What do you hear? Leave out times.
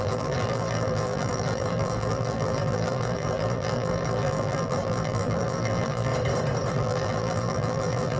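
Spinning machine running at idle: a steady mechanical hum with a low drone and a higher whirr, no change in speed or load.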